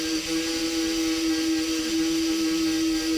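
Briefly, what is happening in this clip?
Angle grinder running continuously as it grinds the top of a boat's steering pedestal tube.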